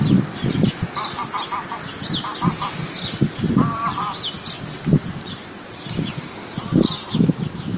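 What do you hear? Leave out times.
Goose-like honking bird calls.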